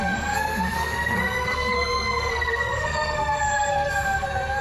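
Fire truck siren wailing slowly: its pitch climbs over about two seconds, then falls gradually. A lower tone dips and rises about twice a second underneath for the first two seconds.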